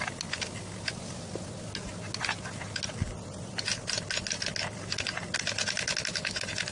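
Small stones clicking and tapping against one another and on cardboard as they are handled, in faint irregular runs of clicks that come quickest near the end. A faint steady low hum sits underneath.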